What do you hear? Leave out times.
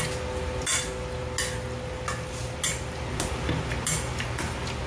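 Metal chopsticks clinking against a stainless steel bowl while mixing jjajangmyeon noodles in black bean sauce.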